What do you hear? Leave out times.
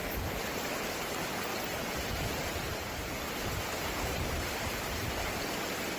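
Shallow river flowing over rocks: a steady rushing of running water.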